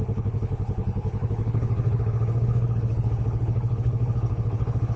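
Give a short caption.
Kawasaki Vulcan S's 649 cc parallel-twin engine running at low revs as the motorcycle rides slowly.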